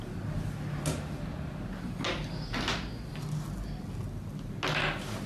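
Fingertip tracing letters in a tray of fine coloured sand: short, scratchy swishes, about five strokes, with a faint steady low hum beneath.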